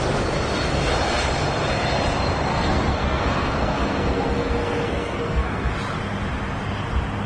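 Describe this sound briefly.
Jet noise from an Airbus A220-300's Pratt & Whitney PW1500G geared turbofans as the airliner comes in on approach and lands: a loud, steady rushing roar.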